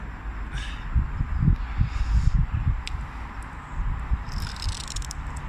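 Wind buffeting the microphone in uneven low rumbling gusts over a faint steady hiss, with a few faint ticks.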